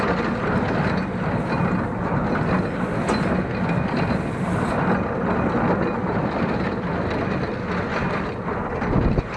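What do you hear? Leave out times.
Massey Ferguson 6150 tractor and Welger AP53 conventional small-square baler running in work.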